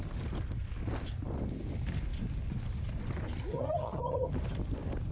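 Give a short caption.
Heavy wind buffeting on a helmet-mounted camera microphone while riding a mountain bike downhill, with the rumble of tyres rolling over a dirt trail.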